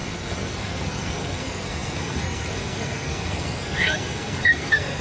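Steady rushing of water in the background. About three and a half seconds in there is a brief high call, then two short, sharp, loud chirps about a third of a second apart.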